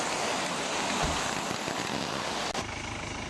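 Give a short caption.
Shallow creek rushing steadily over rocks.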